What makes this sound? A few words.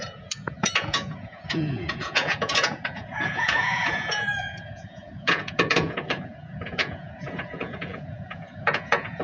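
rooster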